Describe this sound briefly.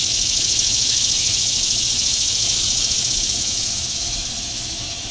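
Outdoor ambience by a mountain stream.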